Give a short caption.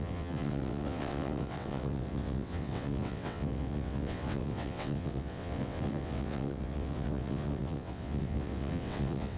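Steam-hauled heritage train heard from an open carriage window: the steady rumble and clatter of the coaches' wheels on the track.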